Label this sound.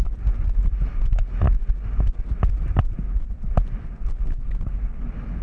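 wind noise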